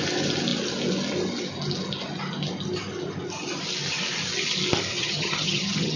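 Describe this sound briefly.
Boiled elephant foot yam (ool) pieces sizzling as they shallow-fry in hot mustard oil in a kadhai. The sizzle swells and eases in stretches, with a few light scrapes of a metal spatula turning the pieces.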